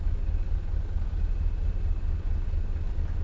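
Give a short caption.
Diesel truck engine running at a low, steady pitch.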